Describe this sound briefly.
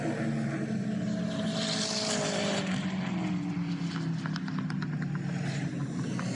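Historic touring race cars running hard around a circuit, several engine notes rising and falling through the gears.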